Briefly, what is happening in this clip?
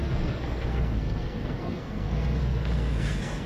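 Range Rover Sport's engine pulling in low range (4LOW) as the SUV crawls up a rocky dirt slope.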